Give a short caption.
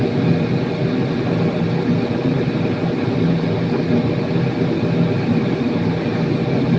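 Steady hum of a kitchen range hood fan and gas burner while food fries in a steel wok.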